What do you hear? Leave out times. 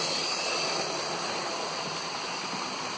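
OO gauge model train running on the track: a steady rolling rumble of wheels on rail with electric motor hum.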